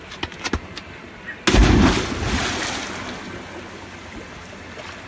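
A few quick running footsteps on gravel, then a person plunging into a pool of water: a sudden loud splash about one and a half seconds in that dies away over a second or so into water settling.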